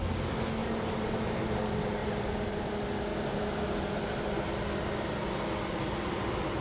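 A vehicle engine running steadily: an even hum and rush with a few faint steady tones and no change in level.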